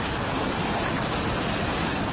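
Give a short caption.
Tsunami floodwater rushing inland in a loud, steady roar.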